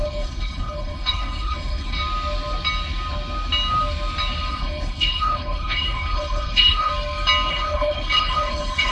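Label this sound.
locomotive bell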